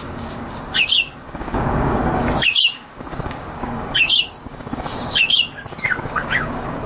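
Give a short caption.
Common starling singing.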